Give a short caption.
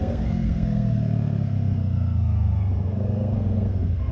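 Yamaha YZF-R25's parallel-twin engine running through an aftermarket Tiger exhaust while riding. The revs climb and drop several times as it accelerates and eases off.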